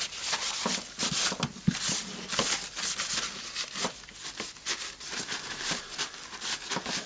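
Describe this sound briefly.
A blue shop towel wiping and scrubbing the housing of a Hilti SF4000 drywall screw gun in rapid, irregular rubbing strokes.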